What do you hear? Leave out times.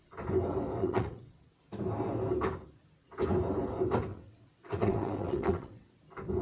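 Samsung front-loading washing machine in its wash cycle.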